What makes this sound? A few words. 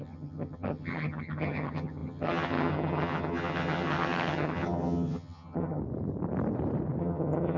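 wind noise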